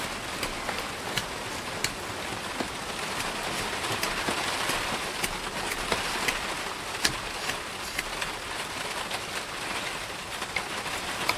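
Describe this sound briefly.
Rain falling steadily: an even hiss with many scattered sharp ticks.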